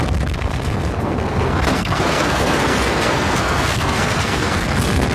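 Strong wind blasting across the microphone: a loud, steady rush with deep buffeting.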